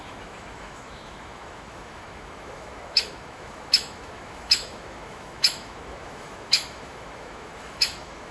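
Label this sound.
woodpecker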